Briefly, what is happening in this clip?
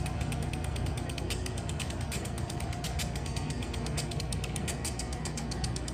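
Diesel locomotive engine running steadily while a passenger train rolls slowly past.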